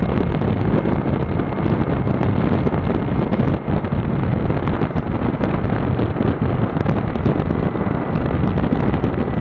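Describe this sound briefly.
Wind buffeting the microphone at highway speed over the steady running of a motorcycle engine and tyre noise, with no change in pace.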